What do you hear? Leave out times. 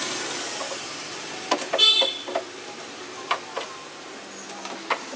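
Scattered clicks and light taps of a screwdriver working the screws on the plastic back panel of a Polytron mini compo stereo.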